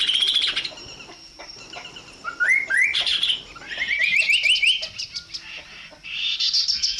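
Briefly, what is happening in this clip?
Chestnut-capped babbler singing in a long series of phrases. Each phrase is a rising slurred note that runs into a fast rattle of short notes.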